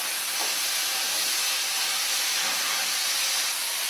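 Oxy-fuel cutting torch cutting through steel: a steady, even hiss of the gas jet and burning metal.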